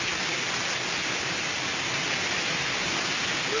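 A waterfall pouring close by: a loud, steady, even rush of falling water.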